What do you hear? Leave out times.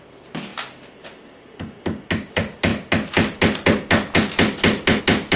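Hammer tapping on the edge of a countertop: a few single knocks.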